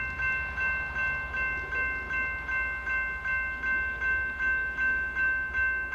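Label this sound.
steam whistle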